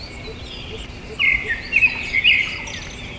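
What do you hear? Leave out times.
Birds chirping and calling in a rural morning chorus.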